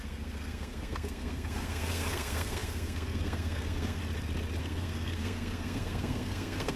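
Adventure motorcycle engine running steadily while riding, with a dense rushing noise over it.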